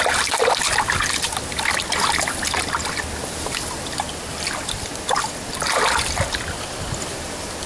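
Shallow muddy water splashing and trickling as hands grope and grab for fish in it. The splashes come irregularly, the loudest in the first second and another about six seconds in, with softer dribbling between.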